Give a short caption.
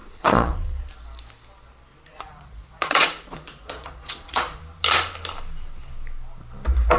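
Shrink-wrapped Upper Deck The Cup hockey card boxes handled on a counter.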